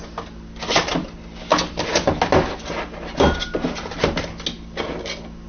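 Plastic bowls clattering and knocking against each other and the cupboard shelf as they are pushed in and stacked: a run of irregular light knocks, the loudest about three and a half seconds in with a brief ring after it.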